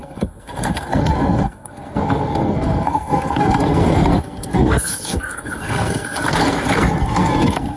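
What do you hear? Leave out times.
Stunt scooter wheels rolling fast down a rough asphalt road: a steady rumble of wheels and wind, with a few sharp knocks from bumps in the surface.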